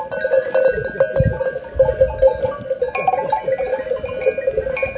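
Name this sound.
sheep bell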